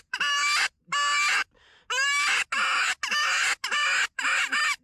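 Rabbit distress predator call: a run of loud, raspy squealing cries, each sliding up in pitch at its start, about two a second with a short pause about one and a half seconds in, imitating a rabbit in distress to lure coyotes.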